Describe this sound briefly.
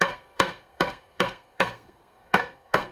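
A hammer striking brads into wooden tabletop boards.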